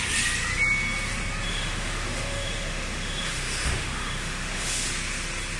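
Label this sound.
forklift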